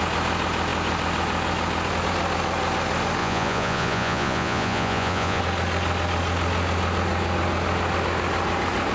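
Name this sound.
diesel engine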